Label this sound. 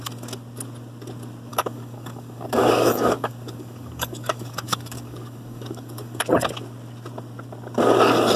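drill press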